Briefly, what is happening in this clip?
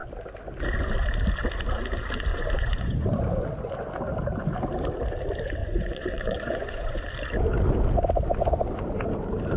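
Muffled underwater sound from a camera held below the surface.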